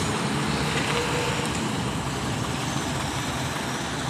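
Large truck's diesel engine running steadily under the noise of a car passing on the road, the sound easing off a little.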